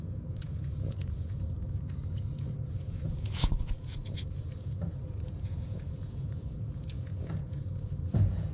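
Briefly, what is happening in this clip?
Newborn French Bulldog puppies suckling at their mother's teats: a run of small wet smacking and sucking clicks over a steady low hum.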